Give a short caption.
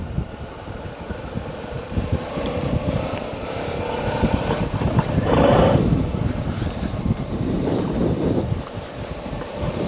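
Suzuki V-Strom 650's V-twin engine running at a steady cruise, heard faintly under wind rush and buffeting on the microphone.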